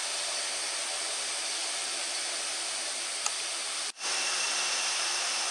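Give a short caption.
Citilink ATR 72 twin-turboprop airliner holding on the runway with engines and propellers running in a steady droning hum.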